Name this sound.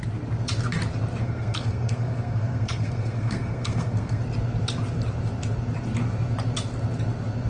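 chewing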